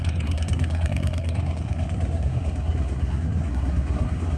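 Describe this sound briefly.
Harley-Davidson Heritage Classic's Milwaukee-Eight 114 V-twin being started through well broken-in TAB Performance mufflers with Zombie baffles.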